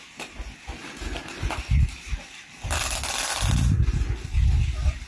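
A small dog playing with a toy on a ribbon on carpet: soft thumps and scuffles, with a rustle about two and a half seconds in that lasts about a second.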